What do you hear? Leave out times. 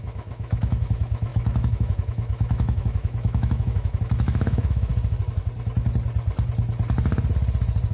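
Royal Enfield motorcycle engine running through a JB Racing aftermarket silencer, giving a steady, rhythmic exhaust thump.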